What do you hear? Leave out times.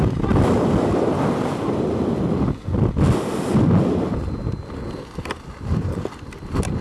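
Loud, steady freefall wind rushing over a skydiver's helmet-camera microphone.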